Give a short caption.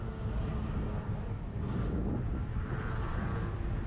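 City street noise: a steady low rumble of passing traffic, mixed with wind buffeting the microphone.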